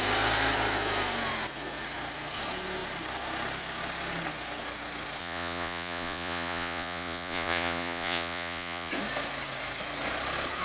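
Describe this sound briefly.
Diesel engine of a Case 580E backhoe loader running under load while its front bucket pushes a wooden shed over gravel.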